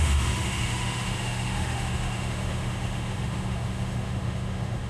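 Restored 1920s Master Electric 1 hp repulsion-start induction-run motor spinning down after being switched off, its whir falling slowly in pitch and fading as it coasts.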